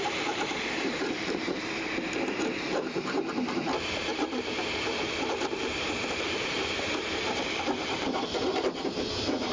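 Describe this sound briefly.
Vacuum cleaner running steadily, its hose nozzle held at a freshly drilled hole in a sheet-metal cabinet, while a hand file scrapes burrs from the hole's edge.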